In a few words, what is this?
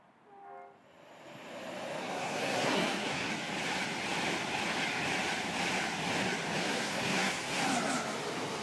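freight train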